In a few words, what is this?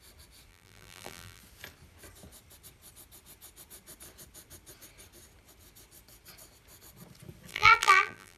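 pencil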